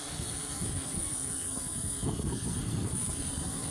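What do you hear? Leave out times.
Several large multirotor drones (SY-1000 and SY-1200) hovering together, their propellers and motors running with a steady high whine over a gusty low rumble of wind on the microphone.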